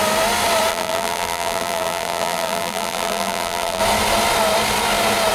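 EGO 56V battery-powered chainsaw cutting through a honey locust hardwood log: a steady electric motor whine with the chain running under load, wavering slightly in pitch.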